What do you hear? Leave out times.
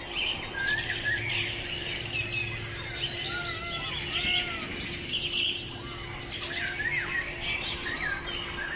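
Many birds chirping and calling at once: dense, overlapping high-pitched chirps with some trills, over a faint steady hum.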